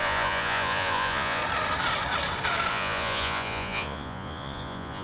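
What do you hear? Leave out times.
Electric motor and drivetrain of a Redcat Gen9 RC crawler whining, the pitch rising and falling with the throttle as it climbs over rough ground.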